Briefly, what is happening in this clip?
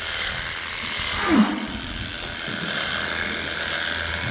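A steady machine whir with an animal calling over it several times, each call sliding down in pitch.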